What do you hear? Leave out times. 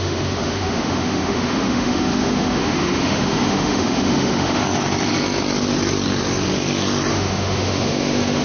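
A pack of quarter midget race cars with Briggs & Stratton Animal single-cylinder four-stroke engines racing, several engine notes overlapping in one steady buzz whose pitch drifts slightly as the cars lap.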